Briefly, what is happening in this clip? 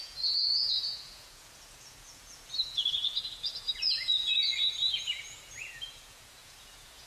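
Birds calling faintly: short high chirps and whistles in scattered phrases.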